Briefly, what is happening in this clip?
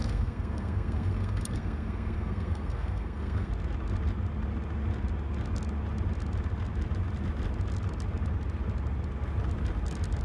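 Steady low road and engine rumble inside the cab of a 2002 Toyota Tacoma pickup as it drives along, with a few faint ticks scattered through it.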